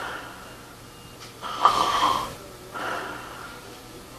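A man making deliberate snoring sounds through his throat and nose while holding a jaw-positioning bite gauge in his mouth: several short, rough breaths about a second apart, the loudest about two seconds in. The snore is a little less with this jaw position but not yet gone, a sign that the lower jaw is not yet far enough forward.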